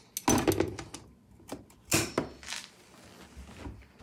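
Clicks and knocks of vise grips being clamped onto an aluminium rod and handled against a plastic brooder frame, with sharp knocks about half a second and two seconds in and lighter ticks between.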